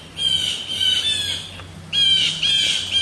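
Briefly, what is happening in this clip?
Birds calling in repeated bouts of high, quick chirping notes, with short pauses between bouts.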